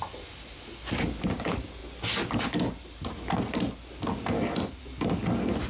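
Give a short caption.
Hand-operated canning seamer cranked around a metal lid to seal it onto a glass jar.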